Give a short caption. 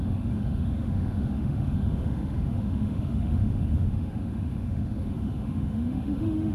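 A car driving, heard from inside the cabin: a steady low rumble of engine and road noise.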